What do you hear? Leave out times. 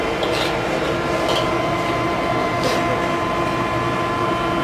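Steady machine hum holding several pitches over a noisy background.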